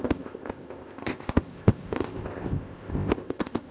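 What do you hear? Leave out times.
Fireworks display.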